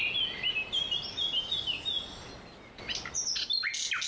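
Wild birds calling: a run of quick repeated chirps, then a few sharp falling calls from about two and a half seconds in.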